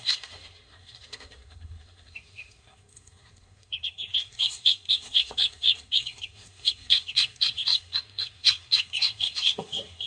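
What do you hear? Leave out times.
Ducklings peeping.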